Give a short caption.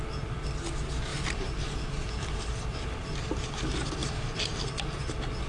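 Strips of watercolor paper rustling and scraping as they are woven over and under each other and slid into place by hand, with scattered light taps. A steady low hum runs underneath.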